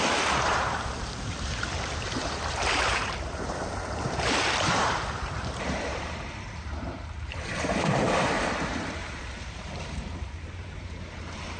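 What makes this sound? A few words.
wind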